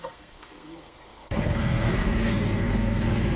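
After a quiet start, a boat's outboard motor cuts in suddenly at full level, about a second in, and runs steadily with a low hum.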